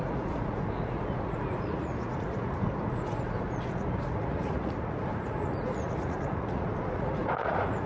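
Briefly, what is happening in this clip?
Distant city ambience.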